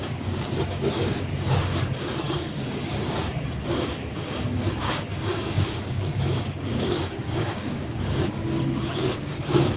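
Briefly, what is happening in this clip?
Graphite pencil scratching on drawing paper in many short, light sketching strokes.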